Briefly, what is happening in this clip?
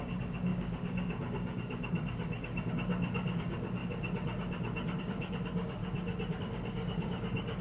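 Low, steady drone of the general cargo ship STC Athena's engine, with a thin high whine above it, growing louder as the ship moves past close by.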